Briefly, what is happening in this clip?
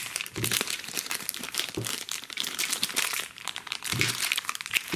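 Crinkly foil and plastic wrapping of a Num Noms blind-box toy being peeled, torn open and crumpled by hand.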